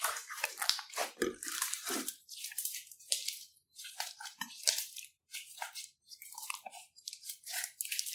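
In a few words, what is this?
slime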